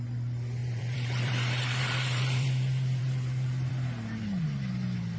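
Jet ski engine opening up hard and holding a steady high-revving drone as it speeds across the water, with a rushing hiss about one to two seconds in. About four seconds in, the pitch falls as the throttle eases off.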